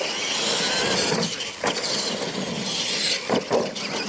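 Two radio-controlled monster trucks racing across a dirt track: a steady whirring of their motors and gears with tyre noise, and a few sharp knocks about two seconds in and again near the end.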